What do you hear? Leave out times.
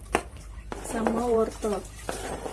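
Melamine spoon stirring a thick seasoning paste in a stainless steel pot, in many short scraping clicks against the metal.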